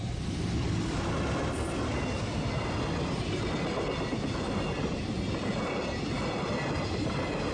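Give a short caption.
A level-crossing warning bell rings in a steady repeating beat.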